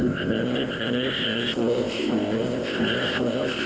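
Mazda RX-7 race car's twin-rotor rotary engine revving hard, its pitch climbing and falling back again and again, with tyre squeal from the car sliding. Near the end the revs drop away sharply.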